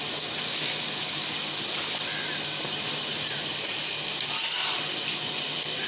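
Breaded chicken pops on skewers sizzling steadily in hot oil in a pan, with one brief louder spurt of hissing about four and a half seconds in.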